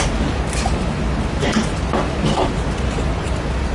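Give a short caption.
Sandpaper rubbed back and forth in rapid strokes over a small wooden puzzle piece, easing a tight tab so it fits its slot.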